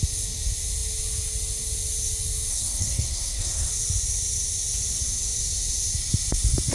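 Steady high hiss with uneven low rumble, and a few sharp taps about six to six and a half seconds in.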